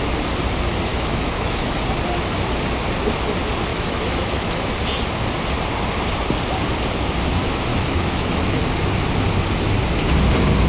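Heavy rain pouring onto a flooded paved road, a steady dense hiss. Near the end a louder low rumble joins it.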